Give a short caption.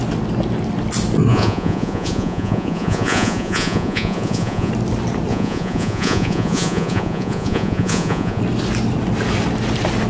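Close-up eating sounds: chewing, biting and lip smacks with scattered sharp clicks, as corn on the cob and peel-and-eat shrimp and crawfish are eaten by hand. A low steady hum lies underneath.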